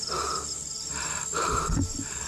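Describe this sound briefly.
Night insects, chiefly crickets, calling steadily.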